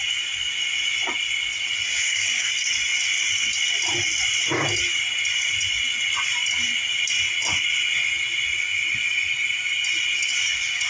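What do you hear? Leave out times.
Ghee-coated paratha frying on a hot iron tawa, with a steady sizzling hiss and scattered clicks and scrapes of a spatula against the griddle. A steady high-pitched hum runs underneath.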